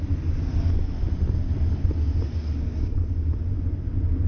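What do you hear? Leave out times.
Wind buffeting the microphone of a bicycle-mounted camera while riding, a steady low rumble.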